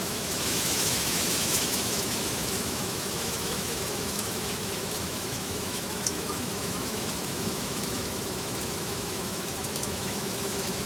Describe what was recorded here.
Recorded with a pair of DPA4060s and a Marantz PMD661